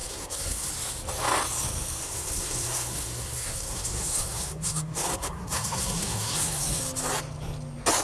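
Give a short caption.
Water spraying from a pistol-grip garden hose nozzle onto a dirt bike and the ground: a steady hiss, broken by several brief pauses.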